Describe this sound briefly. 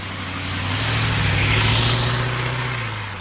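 1930 Ford street rod's small-block Chevy V8 driving past.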